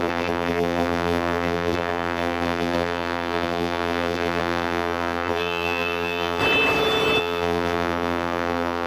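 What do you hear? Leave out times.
Asphalt paver's engine running steadily with a continuous hum.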